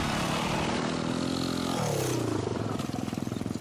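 Dirt bike engine running hard close by. Its pitch drops steeply about two seconds in as it goes past, then it settles into a fast, even pulsing engine note.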